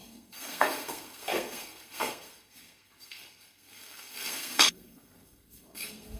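Dishes and stainless-steel food containers clinking and knocking as they are handled, in a handful of separate strokes. The sharpest clack comes near four and a half seconds in.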